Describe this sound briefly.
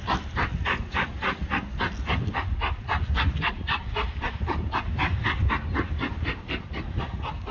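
Steam locomotive working hard with a train of coaches.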